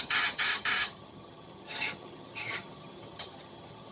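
Small electric motor of a 00 gauge 0-6-0 model locomotive running in uneven spurts on the track: three loud bursts in the first second, then fainter, shorter ones. The rough running is put down by the owner to worn motor brushes that need replacing.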